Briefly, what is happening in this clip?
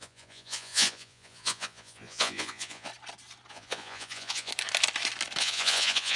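Cardboard blind box being pulled open and its inner wrapper crinkled and torn by hand.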